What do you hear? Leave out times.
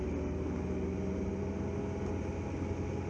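Triumph Tiger Explorer XRx's three-cylinder engine running while the motorcycle rides along, its pitch rising and falling with the throttle.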